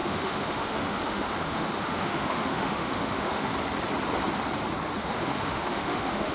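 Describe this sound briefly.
Steady, even background hiss with no distinct sound events.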